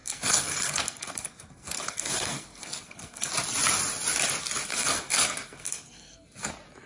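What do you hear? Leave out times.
A toy tea set's clear plastic packaging tray and cardboard insert being handled, giving irregular small clicks and crackles as the plastic pieces are pried out.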